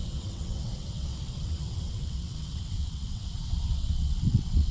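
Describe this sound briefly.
Wind rumbling on the microphone.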